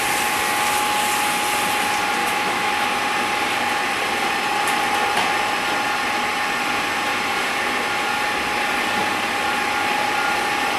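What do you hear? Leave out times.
Dual paddle mixer running, its two 3 hp drives turning stainless steel paddles through a load of plastic balls.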